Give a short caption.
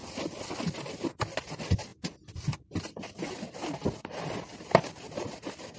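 A string mop pushed back and forth over a wet wooden floor: irregular scraping and swishing strokes with scattered sharp knocks.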